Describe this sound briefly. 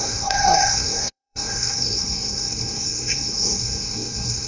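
Steady, shrill chorus of crickets.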